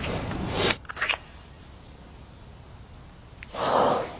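Close kissing sounds: short wet lip smacks clustered about half a second in, then a heavier breath about three and a half seconds in.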